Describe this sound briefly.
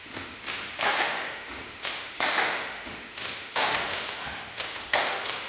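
A group of people stamping boots in unison on a concrete floor during a cheer routine.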